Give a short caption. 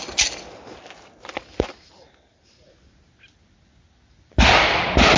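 Tisas 1911A1 .45 ACP pistol firing slow, aimed single shots.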